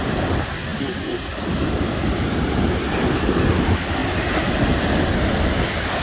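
Pacific Ocean surf washing up a sandy beach, foam spreading over shallow water, with wind rumbling on the microphone.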